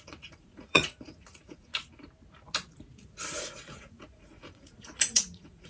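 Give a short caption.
Close-up eating sounds of a person slurping in and chewing spicy noodles, in a few short bouts, with several sharp clicks in between.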